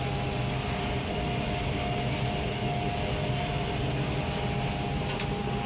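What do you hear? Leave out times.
Lead-free semi-automatic dip soldering machine running with a steady hum that carries a few held tones.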